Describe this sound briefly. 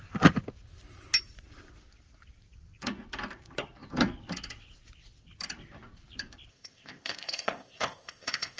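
Ratchet wrench and socket clicking in short, irregular runs while loosening the nut on a riding mower's steering drag-link ball joint, with scattered metal clinks and knocks between runs.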